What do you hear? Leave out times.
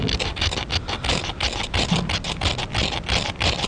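A small flint-and-magnesium fire-starter rod scraped with its steel striker into a dry-grass tinder bundle to throw sparks. There are a few single scrapes.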